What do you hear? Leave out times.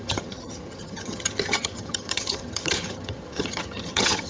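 Foil wrapper of a trading-card pack being torn open and crinkled by hand.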